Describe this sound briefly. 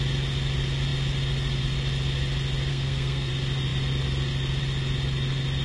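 Helicopter engine and rotor drone heard inside the cabin in flight, a steady low hum.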